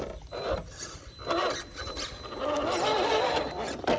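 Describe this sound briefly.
Electric motor and gear drive of a 1/10 RC rock crawler whining in several short bursts as it climbs, with its tyres scrabbling and scraping on rock.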